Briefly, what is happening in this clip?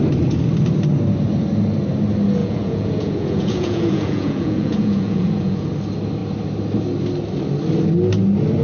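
Bus engine and drivetrain heard from inside the cabin on the move, its pitch falling as the bus slows and rising again as it picks up speed.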